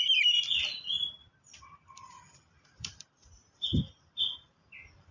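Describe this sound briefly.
Oriental magpie-robin (kacer) singing: five phrases of loud, rich whistled notes laced with rapid high twittering.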